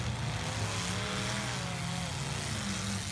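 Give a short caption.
Several demolition derby cars' engines running and revving together, a loud continuous engine mix whose pitch keeps rising and falling as the drivers accelerate and back off.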